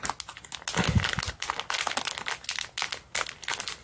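Small foil blind bag crinkling as it is squeezed and worked open by hand, a dense run of irregular crackles.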